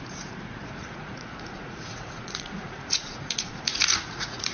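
Thin plastic wrapping crinkling and rustling as a phone is slid out of its plastic sleeve. It is quiet at first, then a run of crisp crinkles starts about halfway in.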